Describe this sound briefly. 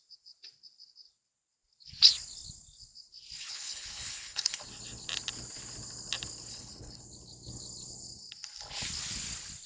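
Crickets and other insects chirping in a steady, fast-pulsing chorus.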